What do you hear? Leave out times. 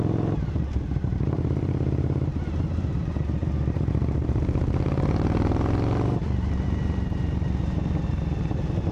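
Suzuki TL1000S's 90-degree V-twin through a Striker carbon exhaust, heard from the rider's seat while riding.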